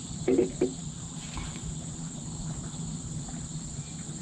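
Steady high chirring of crickets over a faint low hum, with two brief close sounds about half a second in.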